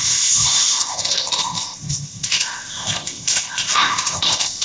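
Mustard seeds, urad dal, cumin and fenugreek sizzling in hot sesame oil in a kadai, with many irregular sharp crackles as the mustard seeds pop: the tempering stage of a curry.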